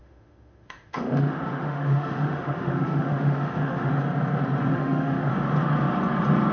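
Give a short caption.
Hobart A-200T 20-quart countertop mixer switched on: two clicks from its controls.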